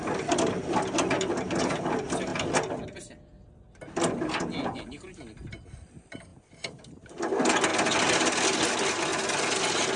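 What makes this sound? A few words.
anchor chain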